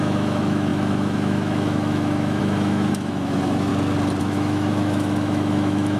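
Honda overhead-cam engine of a Husqvarna LC221A all-wheel-drive walk-behind mower running steadily and smoothly while the self-propel drive pulls the mower forward, with a brief dip about three seconds in.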